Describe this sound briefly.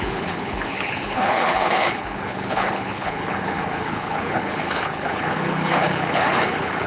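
Forklift engine running steadily.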